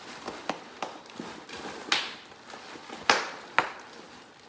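Plastic bubble wrap rustling and crinkling as it is pulled out of a cardboard box, with several sharp crackles.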